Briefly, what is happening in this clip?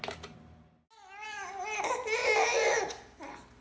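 A baby's babbling.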